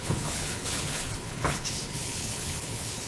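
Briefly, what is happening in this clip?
Paper towel rustling and rubbing as a gloved hand wipes the rim of a wooden soap mold, with a few light knocks.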